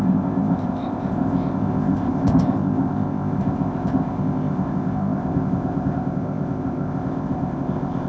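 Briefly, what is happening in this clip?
Steady low drone of an airplane in flight, engine and airflow noise heard inside the passenger cabin.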